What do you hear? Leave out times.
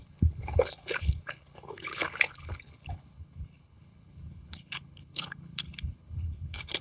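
Hands and a hooked steel crab rod digging and scraping wet mud at the mouth of a mangrove crab burrow: irregular scraping, crunching and knocks.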